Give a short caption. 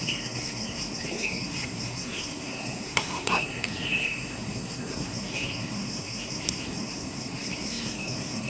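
Crickets trilling steadily, a fast pulsing drone, with a few short bird chirps over it.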